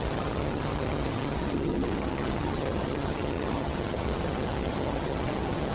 Loka, river Drava - forest, covered with snow, buzzard